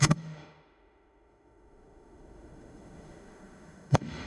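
A 4-inch aqua dahlia firework shell: a sharp doubled report as it is fired, then about four seconds later one loud bang as it bursts, each followed by a short rumbling echo.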